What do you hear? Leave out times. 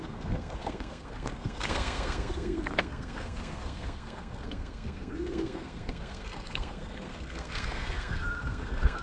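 Ducks on a lake quacking.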